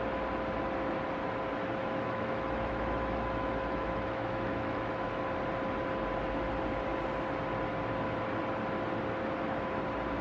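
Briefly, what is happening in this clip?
Arno Silence Force VF6M electric table fan running steadily: an even rush of air with a steady hum, under a low rumble from outside that swells and fades several times.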